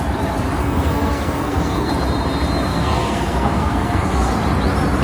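City street traffic: a steady noise of passing vehicles, mostly low engine sound.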